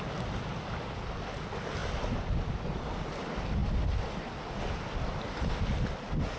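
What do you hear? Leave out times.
Wind blowing over the microphone: a steady rushing noise with a low rumble that swells and drops in irregular gusts.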